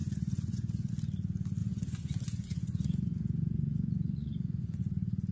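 A small engine running steadily, a low, rapidly pulsing drone at an even level.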